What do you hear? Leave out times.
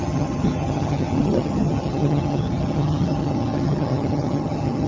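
Steady noise of aircraft on an airport apron beside a parked turboprop airliner, a dense low rumble with a faint steady whine above it.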